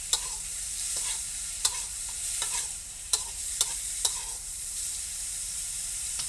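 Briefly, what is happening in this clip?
Mixed vegetables sizzling in hot oil in a wok.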